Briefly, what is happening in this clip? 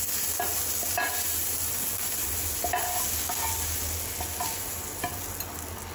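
Slotted spatula scraping browned beef cubes out of a hot frying pan onto a ceramic plate: irregular clinks and scrapes against the pan, the meat still sizzling lightly. A steady low hum runs underneath.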